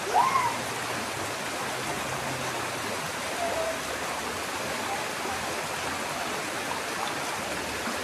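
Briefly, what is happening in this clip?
Shallow forest stream rushing steadily over rocks.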